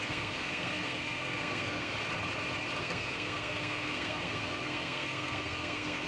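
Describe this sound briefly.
Heavy-duty plastic scrap grinder running, a loud, steady mechanical noise with a constant hum underneath.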